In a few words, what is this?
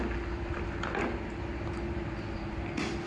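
objects on table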